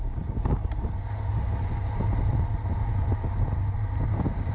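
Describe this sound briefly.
Wind buffeting the microphone of a bike-mounted camera on a fast road-bike descent, with steady road and tyre rumble. Frequent sharp knocks come through as the bike runs over bumps.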